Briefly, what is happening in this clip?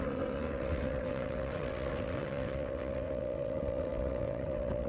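Custom Kawasaki Ninja 250 cafe racer's engine and exhaust running on the road.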